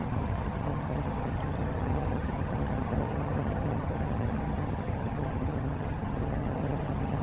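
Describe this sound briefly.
Steady low drone of inland cargo ships' diesel engines passing on the river.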